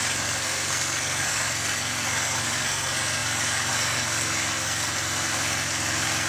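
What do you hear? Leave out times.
Honda ATC200E Big Red's air-cooled single-cylinder four-stroke engine, started on its electric starter and running steadily.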